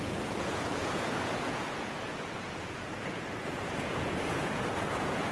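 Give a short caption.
Ocean waves breaking and washing up a shore.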